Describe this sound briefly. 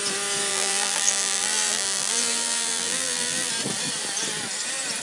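A machine's motor running steadily, its pitch shifting slightly now and then.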